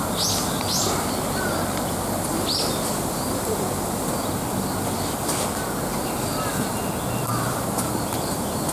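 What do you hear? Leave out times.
Small birds chirping now and then in short high calls, over a steady low background hum.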